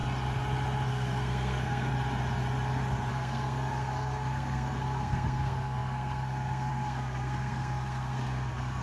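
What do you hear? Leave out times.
Kubota M6040SU tractor's four-cylinder diesel engine running steadily while pulling a rotary tiller through the soil. It fades gradually as the tractor moves away.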